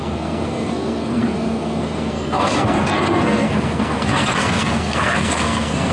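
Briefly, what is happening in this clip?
Hyundai 170W wheeled excavator's diesel engine running steadily under load. Over it come several loud bursts of broken rock clattering and scraping as the bucket dumps stone into a dump truck and digs back into the rock pile.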